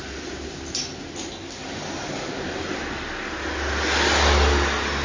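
Low rumble of a vehicle passing outside, building about three seconds in, loudest about a second later, then easing off near the end. A few faint ticks come earlier.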